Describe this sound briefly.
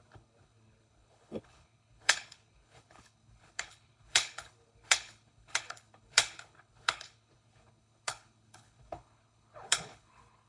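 Chef's knife chopping mushrooms on a glass cutting board, each stroke a sharp click of the blade striking the glass.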